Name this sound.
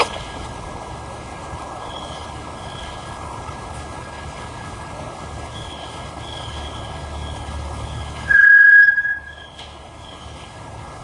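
bullhorn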